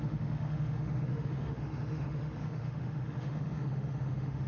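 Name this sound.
boat engine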